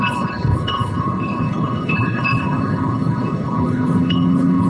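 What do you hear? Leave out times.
Metal wind chimes ringing steadily, several notes overlapping and fading in and out as the wind moves them. Short high chirps from birds repeat over them.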